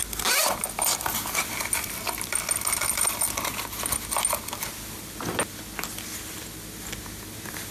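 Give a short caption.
Hands handling small objects and sprinkling glitter over slime in a glass tray: scattered short taps, crackles and scrapes.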